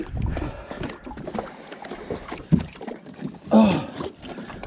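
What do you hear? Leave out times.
Footsteps and scattered knocks on a wooden dock, with clothing rubbing on a body-worn camera as the wearer moves.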